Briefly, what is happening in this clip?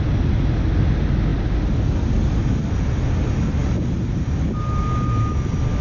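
Heavy tow truck's diesel engine running steadily with a deep rumble.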